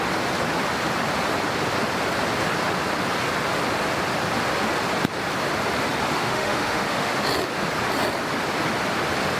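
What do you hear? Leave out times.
Steady rushing water, an even, unbroken hiss.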